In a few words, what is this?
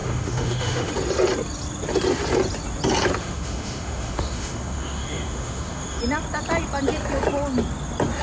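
birds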